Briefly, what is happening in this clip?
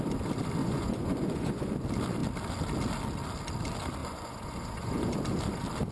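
Wind buffeting the microphone of a handlebar-mounted GoPro Hero 2 on a moving bicycle.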